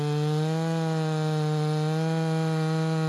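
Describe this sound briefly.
Stihl chainsaw running at full throttle in a felling cut, its pitch dipping now and then under load.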